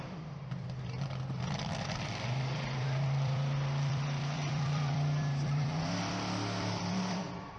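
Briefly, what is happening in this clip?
Monster truck engine revving hard.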